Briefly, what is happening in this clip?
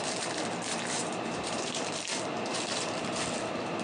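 Trading cards being handled: light card-stock clicks and snaps as cards are flipped one by one.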